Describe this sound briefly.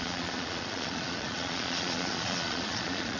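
Airbus EC135 twin-turbine helicopter running at idle on the ground after landing: a steady turbine whine over a broad rush of engine and rotor noise, swelling slightly a few times.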